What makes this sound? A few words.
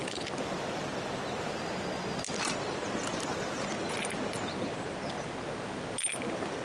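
river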